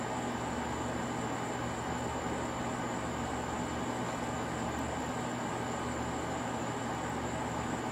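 Steady background noise with a constant low hum and a steady high-pitched whine, unchanging throughout, with no distinct sounds standing out.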